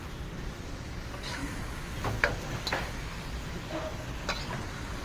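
Beef and broccoli sizzling in a hot wok as a metal spatula stir-fries them, with a steady hiss and several sharp scrapes and clinks of the spatula against the wok.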